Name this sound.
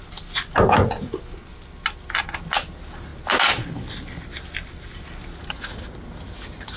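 metal tools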